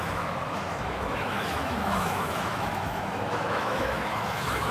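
Cars passing on a two-lane road, a steady hiss of tyres and engines.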